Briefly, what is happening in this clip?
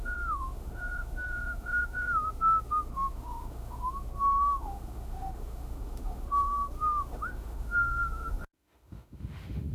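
A person whistling a tune, one clear note at a time, rising and falling, over a low steady hum.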